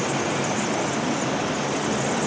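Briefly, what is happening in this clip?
Steady outdoor city background noise with a constant faint, high twittering of many small birds: a flock of Vaux's swifts chipping as they circle.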